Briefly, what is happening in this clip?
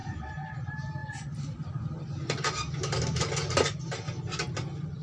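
A quick run of light clicks and rattles from handling a soldering iron and loose wires on the bare metal backplate of an LED TV, over a steady low hum.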